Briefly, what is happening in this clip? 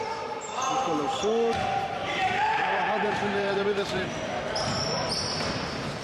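Basketball bouncing on a wooden gym floor during play, mixed with men's voices calling out, echoing in a large hall.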